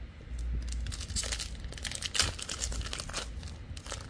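A Digimon card booster pack wrapper being crinkled and torn open by hand, a run of irregular crackles that thickens about a second in.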